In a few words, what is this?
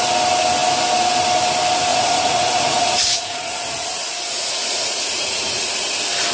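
air pump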